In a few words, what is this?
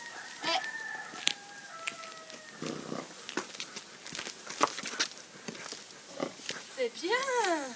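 horse hooves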